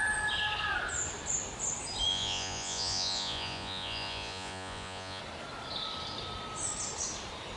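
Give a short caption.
Wild songbirds singing.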